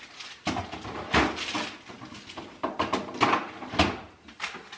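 A series of about six knocks and clunks as household things are handled, opened, shut and set down, with quieter rustling between.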